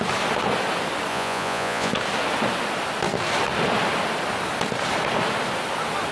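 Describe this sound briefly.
Aerial fireworks shells bursting in a string of about fifteen sharp bangs, unevenly spaced, some in quick pairs, over a steady background haze with distant voices.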